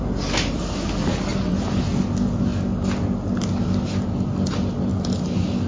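Thick, spiky durian husk cracking and splitting as a lever-mounted cutting blade is forced into it, giving a series of sharp cracks and crunches roughly a second apart over a low steady hum.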